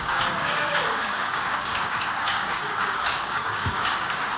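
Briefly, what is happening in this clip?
Church congregation applauding steadily as the choir stands to be recognized.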